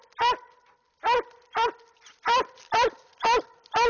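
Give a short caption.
Walker coonhound barking treed, reared up against the tree trunk.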